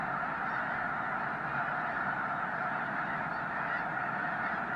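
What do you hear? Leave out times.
A vast flock of snow geese calling all at once, countless honks merging into a continuous, unbroken din.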